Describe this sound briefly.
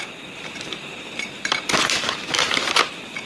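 Plastic bag of frozen broccoli crinkling as florets are pulled out and set into a glass dish, with light clicks of the pieces on the glass.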